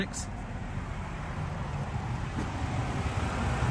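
Nissan Rogue's 2.5-litre four-cylinder engine idling with a steady low hum, and a rushing outdoor noise growing slightly louder toward the end.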